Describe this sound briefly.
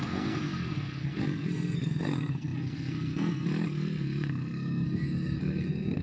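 Motocross motorcycles running and revving, the engine pitch rising and falling as the throttle opens and closes.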